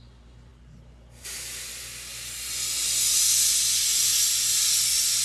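Airbrush spraying paint onto a lure through a stencil: a steady hiss that starts about one and a half seconds in and grows louder about three seconds in.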